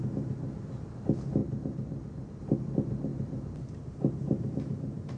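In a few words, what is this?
thumping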